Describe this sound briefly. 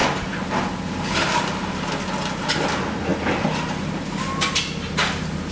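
Komatsu hydraulic excavator's diesel engine running steadily while its bucket crushes and drags steel roof framing and sheet metal. The result is a continuous clatter of metal and debris, with frequent knocks and scrapes.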